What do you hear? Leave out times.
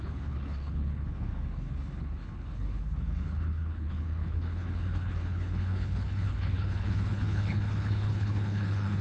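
Diesel engine of a crawler bulldozer working under load, with steady clanking and rattling from its steel tracks.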